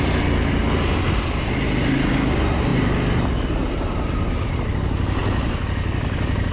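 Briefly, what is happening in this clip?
KTM 890 Adventure R's parallel-twin engine running under way.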